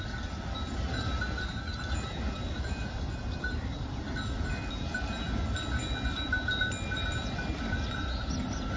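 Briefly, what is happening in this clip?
Bull-driven Persian wheel (rehat) turning: a continuous high ringing squeal from the wheel's gearing over a low rumble of the turning mechanism.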